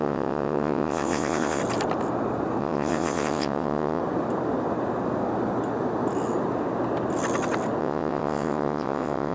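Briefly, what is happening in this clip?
Steady rush of water from a dam's tailwaters, with a spinning reel cranked in several short spells, its gears giving a fine rapid ticking.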